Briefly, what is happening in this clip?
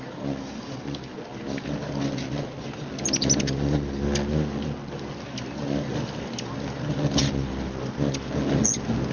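A swarm of hummingbirds at a feeder: a constant hum and flutter of wings with a steady high whine and many quick, high chirps.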